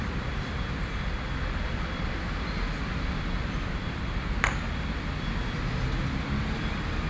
Old man playing croquet, Sony PCM D50 + Soundman OKM II